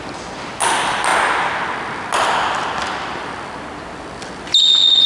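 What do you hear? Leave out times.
Celluloid table tennis ball bouncing, each bounce a sharp click with a short, bright ringing ping, a handful of single bounces spread apart.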